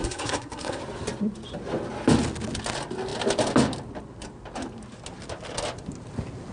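Metal clanks from a wall oven as its rack and a metal pan are handled and the pan is drawn out: a few sharp knocks, the loudest about two and three and a half seconds in.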